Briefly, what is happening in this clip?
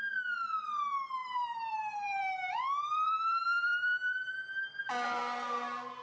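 Fire rescue truck's wail siren sounding.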